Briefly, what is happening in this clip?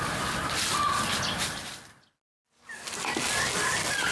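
Outdoor ambience of birds calling over a steady hiss, with scattered small sharp clicks.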